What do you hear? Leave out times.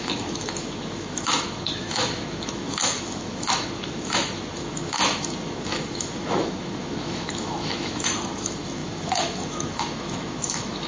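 Biting and chewing pressed edible clay spread with cream.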